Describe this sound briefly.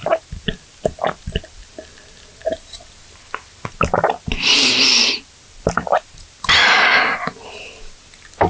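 A person eating jajangmyeon noodles: several long wet slurps, with chewing and lip-smacking clicks in between.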